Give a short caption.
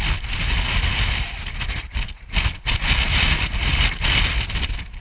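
Strong wind buffeting the camera's microphone on an exposed clifftop: a loud, uneven low rumble that swells and drops in gusts, with a few brief lulls.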